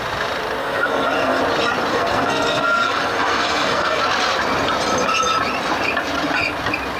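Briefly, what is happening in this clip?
Amsterdam city trams running on street track: steady rolling noise of steel wheels on rails.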